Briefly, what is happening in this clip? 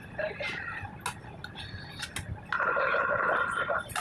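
A metal cake scraper smoothing icing against the side of a cake on a spinning turntable.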